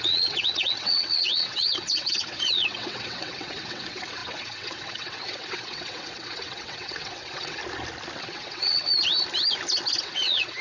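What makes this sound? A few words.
birds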